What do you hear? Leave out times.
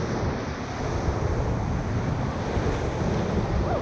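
Whitewater rapids rushing and splashing around a paddle raft, with wind buffeting the camera's microphone.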